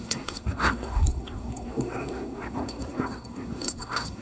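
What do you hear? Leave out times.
A Kangal and a Doberman play-fighting: faint dog scuffling and mouthing noises, broken by many short sharp clicks.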